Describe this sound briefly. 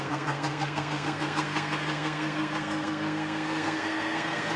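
Pro Stock pulling tractor's turbocharged diesel engine. It holds steady with a high whine slowly rising in pitch.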